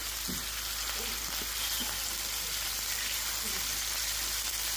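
Bacon-wrapped kebabs sizzling steadily in fat in a skillet on a gas stove, with a few light knocks as they are turned over with a utensil.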